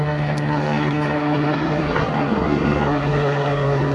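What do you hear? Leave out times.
Eurocopter AS350 Esquilo helicopter flying overhead: the steady hum and whir of its turbine and rotors.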